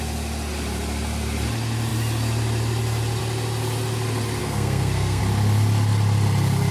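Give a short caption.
Swaraj 834 XM tractor's three-cylinder diesel engine running under load as it pulls an implement through deep wet mud, its note rising and falling a few times.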